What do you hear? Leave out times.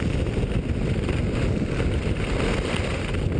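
Wind rushing over an action camera's microphone as a skier goes downhill, with the hiss and scrape of skis on packed snow.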